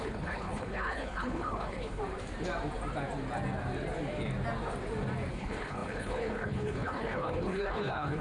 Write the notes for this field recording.
hundreds of old woman are sitting in the temple chanting together, Sony PCM D50 + Soundman OKM II